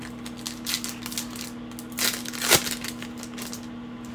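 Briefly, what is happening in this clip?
Panini Optic foil trading-card pack crinkling and cards clicking against each other as the pack is opened and the cards are handled.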